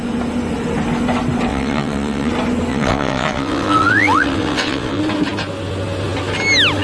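Hyundai crawler excavator working a slope: diesel engine and hydraulics running with a steady hum that steps up in pitch about halfway through, with scattered light knocks of the bucket in the soil. Short squeals sweep in pitch near the middle and again near the end.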